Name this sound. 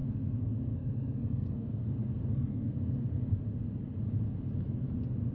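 car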